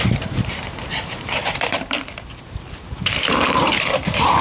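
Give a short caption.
Border terrier puppy barking in bouts as she attacks a plastic flower pot, with the pot knocking and scraping on concrete.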